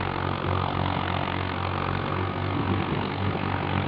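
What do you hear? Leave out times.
Fiat 480 tractor's three-cylinder diesel engine running steadily under load, driving a wheat thresher through a shaft, mixed with the noise of the threshing machine.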